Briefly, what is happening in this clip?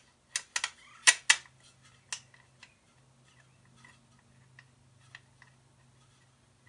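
Hand tools and bolts clinking while cover bolts are fitted: a quick cluster of about eight sharp clinks with a short ring.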